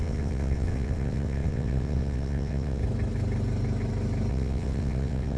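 An engine idling steadily at an even pitch.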